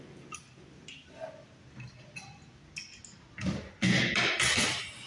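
Small clicks and scrapes of a screwdriver working the screws of a wall switch set in a plastic surface-mount electrical box, with wires being pushed in. There are faint scattered ticks at first, then a louder cluster of clicks about three and a half seconds in.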